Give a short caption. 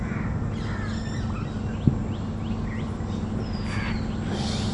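Birds calling outdoors: several birds giving series of quick, high, falling chirps and calls throughout, over a steady low hum.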